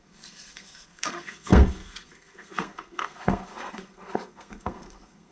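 Clicks and knocks of a G&G PRK9 airsoft gun being handled while a battery is tried inside it. There is one loud sharp knock about one and a half seconds in, a second knock a little later, and smaller clicks between them.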